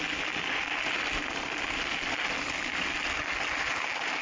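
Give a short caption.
Bicycle rolling along a dirt and gravel road: a steady crunching hiss of the tyres, with small clicks and rattles from the bike. It swells and eases as the surface changes, and is picked up by a camera mounted on the bike.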